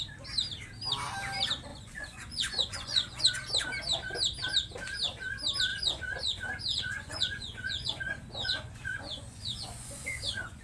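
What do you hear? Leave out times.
Chickens.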